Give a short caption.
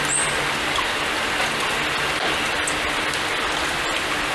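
Steady hiss of background noise.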